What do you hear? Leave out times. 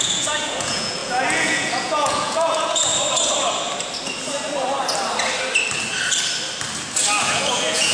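Indoor basketball game: players' voices calling out over the court, with a ball bouncing and many short high squeaks from sneakers on the floor, all echoing in a large gym.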